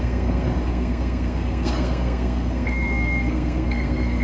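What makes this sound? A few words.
scissor lift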